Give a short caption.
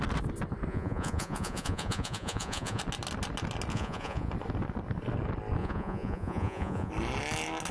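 Tuned Volkswagen Scirocco's exhaust crackling and popping in rapid strings on the overrun, the effect of its pop-and-bang software.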